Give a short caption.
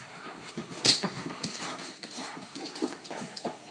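Two Shar-pei dogs play-fighting.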